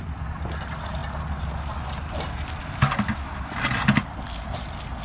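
Two short clusters of hollow knocks and rattles, about two and a half and three and a half seconds in, as a plastic bucket is handled, over a steady low rumble.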